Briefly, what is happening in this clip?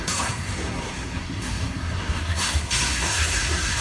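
Loaded coal hopper cars rolling past close by, their steel wheels squealing on the curve in high tones that come and go over a steady low rumble. Frequent sharp clicks of wheels over rail joints run through it.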